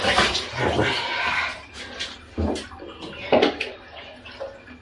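Water splashing in a bathtub as a wet dog is rinsed by hand: a couple of seconds of steady splashing, then a few quieter single splashes.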